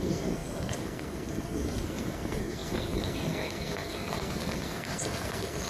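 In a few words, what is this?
birds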